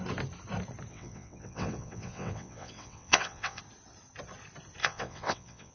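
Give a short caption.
Handling clicks and knocks from the pull cord and plastic T-handle being fitted to the recoil starter of a Honda GX160 5.5 HP engine: scattered sharp taps.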